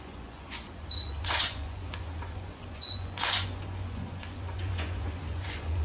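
A camera taking two photos about two seconds apart: each time a short high beep, then the sharp click of the shutter about half a second later. A low steady hum runs underneath.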